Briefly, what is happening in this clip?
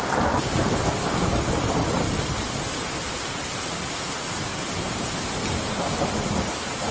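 Steady heavy rain with thunder.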